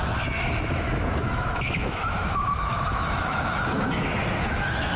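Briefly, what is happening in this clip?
OTL Storm electric kart driven at racing speed on an indoor concrete track. The motor's whine rises and falls with speed through the corners, over a constant rumble, with tyres scrubbing and squealing in the turns.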